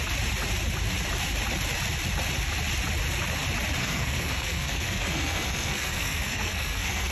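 Heavy rain and road spray hitting a semi truck's windshield and cab, over the steady low rumble of the truck and its tyres on the flooded highway, heard from inside the cab.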